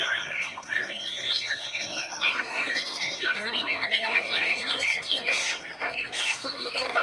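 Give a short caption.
White-rumped shama (murai batu) singing a fast, varied, unbroken stream of whistles, trills and rapid chattering notes.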